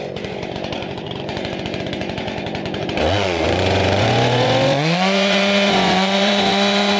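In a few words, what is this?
chainsaw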